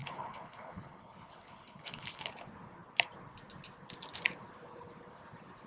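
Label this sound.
bird pecking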